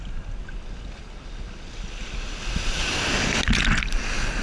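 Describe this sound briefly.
Ocean surf sloshing around a camera held at water level.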